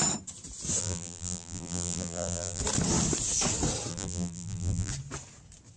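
Rustling and crinkling of plastic packaging and cardboard being handled while an inflatable's storage bag is taken out of its box, with a brief low hum near the end.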